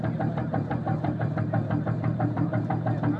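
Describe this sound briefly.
A 1954 Union two-cylinder semi-diesel (hot-bulb) engine in a wooden fishing cutter, running with the steady, even beat of its firing strokes.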